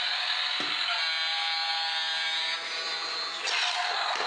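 Bump-and-go toy cruise ship running, its small electric motor and plastic gears whirring steadily. A steady pitched tone sounds for about a second and a half, and there are a few sharp knocks around three and a half seconds in as a hand handles the toy.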